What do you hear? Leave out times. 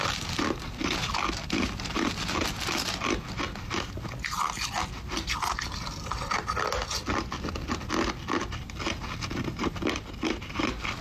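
Hard crushed ice being bitten and chewed: a quick, unbroken run of sharp, crackly crunches.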